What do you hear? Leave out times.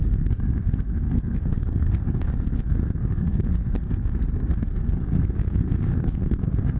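A motorcycle engine running steadily at cruising speed, under a heavy, even rumble of wind on the microphone.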